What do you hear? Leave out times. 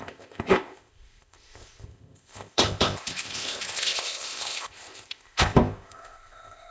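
Quick cuts of espresso-making sounds from a Breville espresso machine: clicks and knocks of handling the machine and its portafilter, and rushing, hissing noise.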